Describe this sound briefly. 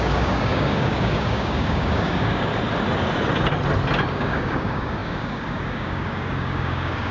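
Road traffic: heavy lorries' diesel engines and cars passing, a continuous rumble whose low engine notes swell and fade as vehicles come and go.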